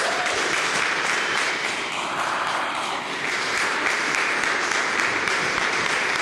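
A small crowd of spectators applauding, a steady patter of many hands clapping.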